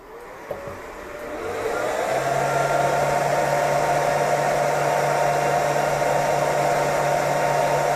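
Cooling fans of two portable laser engravers (xTool F1 and LaserPecker 4) spin up over the first couple of seconds, then run with a steady whir and a low hum while their blue diode lasers cut thin wood.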